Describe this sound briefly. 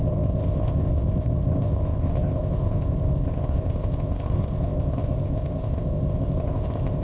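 Steady rumble of a bicycle in motion: wind on the microphone and tyres rolling, with light rattles scattered through it.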